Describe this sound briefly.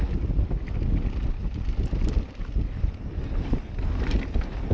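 Wind buffeting an action camera's microphone over the rumble and rattle of mountain-bike tyres and frames on a dirt trail, with scattered clicks and clatters.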